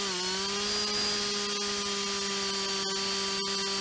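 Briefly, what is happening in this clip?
Cook's 3238 band sawmill running steadily with a low hum, its head travelling along the track.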